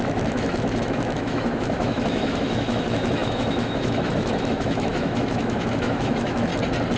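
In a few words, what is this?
car interior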